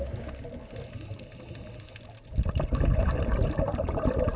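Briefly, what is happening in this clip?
Scuba diver's regulator breathing, heard underwater.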